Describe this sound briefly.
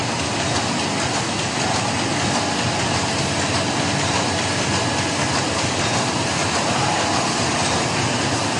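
FHS-1050 hot and cold laminating machine running: a steady, even mechanical noise.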